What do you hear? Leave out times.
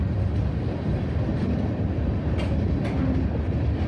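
Freight train cars rolling past: a steady rumble of steel wheels on rail, with scattered clicks and clanks from the wheels and couplers.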